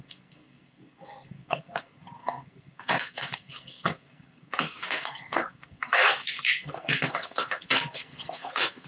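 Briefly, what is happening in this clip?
Small cardboard trading-card box being opened and the cards inside handled.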